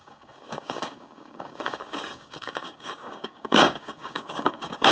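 Cardboard book mailer being torn open along its tear strip and handled by hand: a run of short, uneven tearing and scraping rustles, with the loudest tears near the end.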